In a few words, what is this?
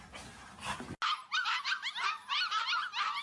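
puppies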